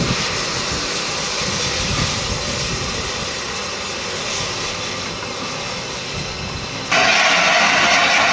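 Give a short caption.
LNER A4 Pacific steam locomotive 60007 hissing steam.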